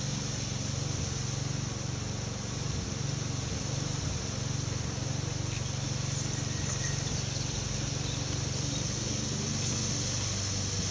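Steady outdoor background: a constant low hum under a constant high-pitched hiss, with one sharp click just after the start. The bird makes no sound.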